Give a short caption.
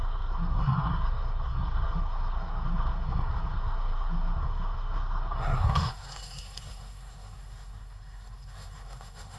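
Semi truck's diesel engine running steadily while the tractor-trailer is backed into a loading dock.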